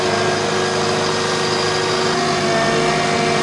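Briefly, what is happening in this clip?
Walking excavator's diesel engine and hydraulics running steadily as the machine moves.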